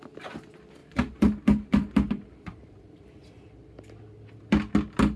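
Knocking with a hand on a house's front door: a quick run of about five knocks, then about four more near the end.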